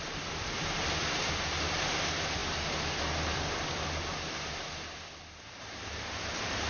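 Kiha 28 and Kiha 52 diesel railcars standing at the platform with their DMH17-series engines idling: a steady low hum under a loud, even hiss, which dips briefly about five seconds in.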